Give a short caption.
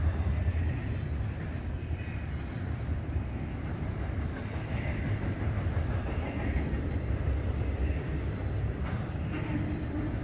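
Double-stack intermodal freight train rolling past at close range: the container well cars make a steady low rumble.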